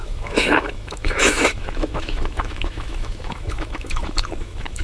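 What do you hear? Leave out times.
Close-miked chewing and mouth sounds of a person eating a spoonful of rice, irregular wet clicks and smacks, with a metal spoon now and then clinking and scraping in a steel bowl.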